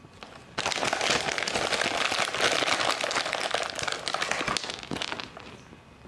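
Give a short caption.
Plastic bag of cat treats crinkling and rustling in four bursts.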